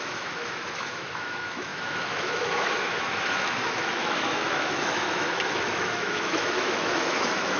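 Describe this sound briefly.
Pool water splashing and sloshing as a child swims, kicking with swim fins.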